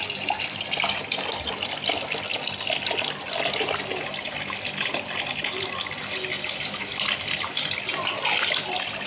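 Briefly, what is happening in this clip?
Stream of water pouring and splashing into a plastic basin, with sharper splashes where a live snakehead thrashes in the water.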